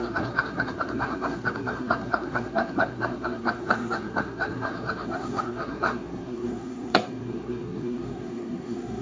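Small dog panting quickly, about five pants a second, stopping about five and a half seconds in, over a steady low hum. A single sharp click follows about a second later.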